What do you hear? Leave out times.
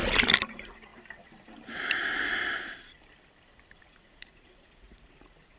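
Scuba diver breathing through a regulator underwater.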